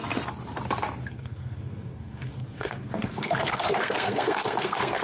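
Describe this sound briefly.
A few light knocks of plastic toys handled in a plastic basket.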